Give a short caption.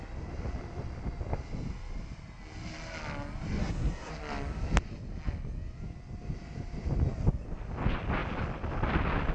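Align T-Rex 250 electric RC helicopter's rotor and motor whine, the pitch wavering up and down as the rotor speed changes through 3D manoeuvres. Gusty wind buffets the microphone with a rumble that swells and fades.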